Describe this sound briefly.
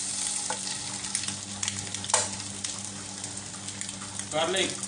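Oil sizzling as peeled hard-boiled eggs fry in a nonstick pan, with a spoon stirring and clicking against the pan.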